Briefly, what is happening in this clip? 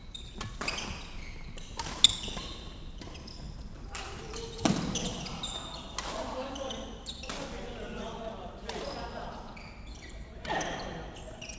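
Badminton rally: rackets striking the shuttlecock in quick succession.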